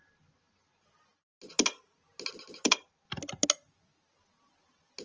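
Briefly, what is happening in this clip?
Computer keyboard typing and mouse clicks, heard as about seven short clusters of sharp clicks with dead silence between them.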